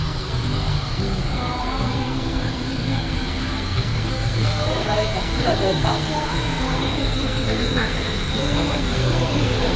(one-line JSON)
{"title": "大台中環保市場, Beitun Dist., Taichung City - Flea market", "date": "2017-03-22 09:26:00", "description": "Walking through the Flea market", "latitude": "24.16", "longitude": "120.70", "altitude": "112", "timezone": "Asia/Taipei"}